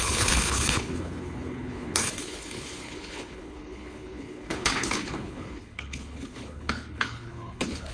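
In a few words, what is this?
arc welder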